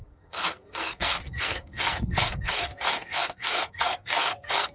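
Ratchet wrench worked in short, quick strokes, giving a burst of pawl clicks on each backswing, about three a second, starting about half a second in.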